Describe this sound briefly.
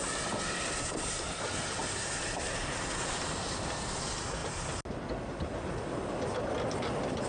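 Narrow-gauge NGG16 Garratt steam locomotive moving slowly: a steady hiss of steam, with wheels clicking over the rails and squealing at times.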